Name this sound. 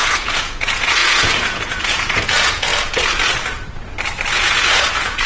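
camera shutter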